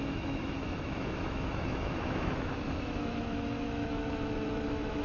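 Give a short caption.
Brushless motors and triblade propellers of a modded MJX Bugs 3 quadcopter running in flight, heard through its onboard camera's microphone.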